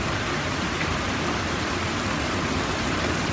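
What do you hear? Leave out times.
Heavy rain falling steadily on a lawn, paved path and wet wooden deck, with scattered drops pattering nearby.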